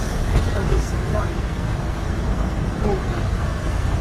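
Steady engine and road rumble heard from inside a moving car's cabin, with quiet voices talking now and then.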